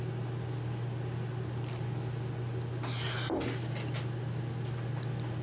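A ceramic mug set down on a table once, about three seconds in, over a steady low hum and a few faint ticks.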